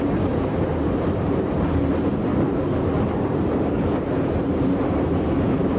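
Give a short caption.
Metro train running at speed through a tunnel, heard from inside the carriage: a steady loud rumble of wheels on rail with the clickety-clack of rail joints.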